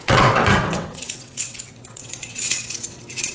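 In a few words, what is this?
keys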